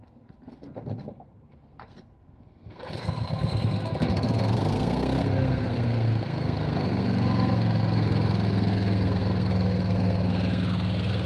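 2014 Power Devil lawn mower's 3.5-horsepower overhead-valve petrol engine catching about two and a half seconds in, after a few short knocks and rattles, then running steadily.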